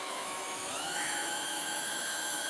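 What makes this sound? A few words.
cordless drill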